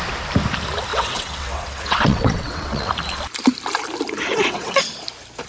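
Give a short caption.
Canoe paddle strokes: a double-bladed paddle dipping and splashing in calm river water in a series of short, uneven hits.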